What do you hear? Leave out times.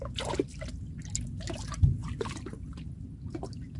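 Small water splashes and drips at the surface as a hooked piau is drawn in to hand.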